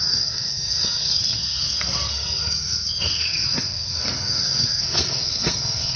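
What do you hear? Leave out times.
Steady insect chorus, a continuous high buzz, with a few bird calls scattered through.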